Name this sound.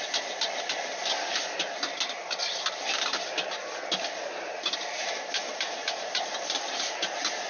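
wok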